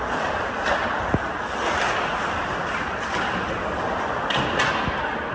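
Ice hockey play in an indoor rink: a steady scraping wash of skates on the ice, broken by a few sharp clacks of sticks on the puck, the loudest about one and a half seconds in and two more close together near the end.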